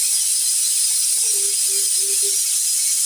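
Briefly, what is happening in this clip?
Pressure cooker venting steam through its weight valve.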